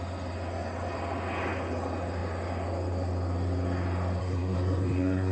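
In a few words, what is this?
airplane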